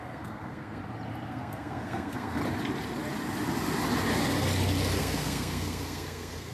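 A vehicle passing on a wet road: tyre hiss and a low engine hum that build to a peak about four and a half seconds in, then fade. A brief sharp thump near the end.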